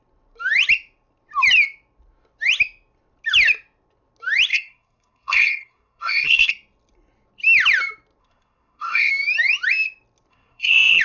Sound effects > Objects / House appliances
TOONWhis-Blue Snowball Microphone, CU Slide, Spedup Nicholas Judy TDC
Spedup slide whistles.